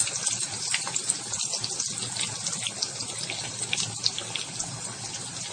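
Gram-flour-coated chicken pieces deep-frying in hot oil in a kadhai: a steady sizzle with many small crackles and pops.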